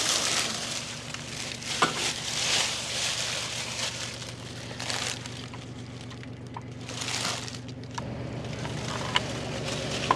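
Scraping and rustling of hands-on work with a measuring tool at a truck's rear axle, with a few sharp clicks, over a steady low mechanical hum.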